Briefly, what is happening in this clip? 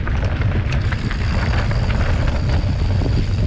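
Wind buffeting a GoPro's microphone: a loud, steady, deep rumble with rushing noise over it.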